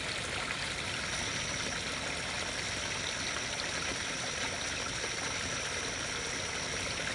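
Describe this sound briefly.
Backyard pond waterfall: water spilling and trickling steadily into the pond.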